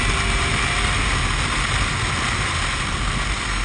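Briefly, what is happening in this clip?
Yamaha snowmobile engine running under way along the trail.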